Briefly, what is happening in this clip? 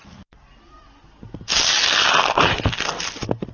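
Slime being squeezed and kneaded by hand, crackling and popping.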